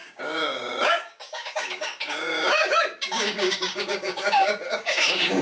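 A five-month-old baby laughing in repeated giggles, mixed with dog-like woofing barks played to him by a toy dog.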